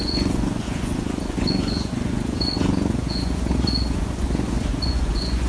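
Sphynx kitten purring softly, a low rumble that swells and fades with each breath. Faint short high chirps recur every second or so over it.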